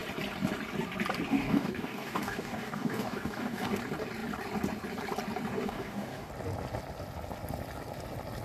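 Water running from an outdoor standpipe tap into an aluminium pot while rice is rubbed and swirled in it by hand, with small splashes and sloshes. Near the end, water bubbling at the boil in a pot over a wood fire.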